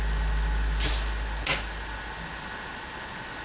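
A single sharp finger snap about one and a half seconds in, over a low hum that fades away.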